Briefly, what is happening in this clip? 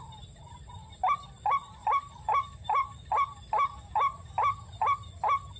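White-breasted waterhen call.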